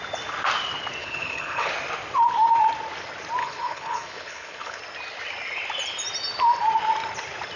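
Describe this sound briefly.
White-browed scimitar babbler singing.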